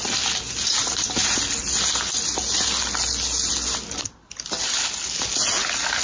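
Hands in thin plastic food gloves mixing sticky glutinous rice with peanuts, peas and corn in a stainless steel bowl: a run of crinkling and rustling, with a brief silent gap about four seconds in.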